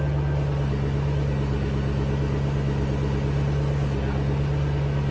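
Ford Mustang engine idling in gear with the rear wheels spinning freely on a lift: a steady engine hum whose tone shifts near the end. With the clutch pedal pressed the wheels keep turning, the sign of a clutch that is not fully disengaging.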